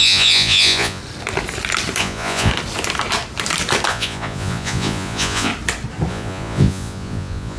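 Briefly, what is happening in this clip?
Cadbury Dairy Milk chocolate bar wrapper being opened by hand.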